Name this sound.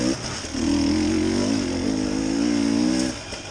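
dirt bike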